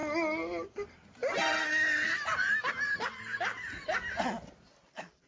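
Several people laughing loudly without words. A drawn-out, wavering laugh comes first, then a louder burst of mixed voices about a second in, which dies away near the end.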